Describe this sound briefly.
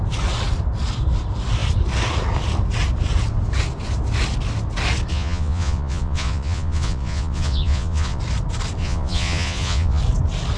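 A small paintbrush scrubbing sealant primer into the rough joint between brick, concrete sill and concrete walk.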